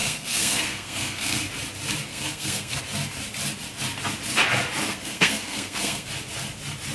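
A hand tool rubbed back and forth on the end of a painted wooden yard, in regular strokes about two a second, with a sharper knock about five seconds in.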